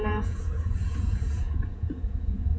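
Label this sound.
voice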